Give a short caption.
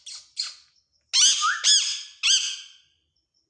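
Male Indian ringneck parakeet calling.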